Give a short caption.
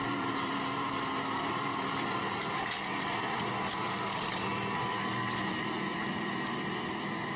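Tractor engine running steadily while a tractor-mounted rotary stump cutter grinds tree stumps into wood chips.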